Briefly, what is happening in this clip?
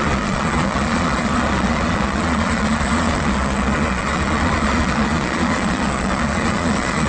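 Helicopter on the ground with its turbine engine and rotor running steadily at idle, a constant whine over a low rotor hum.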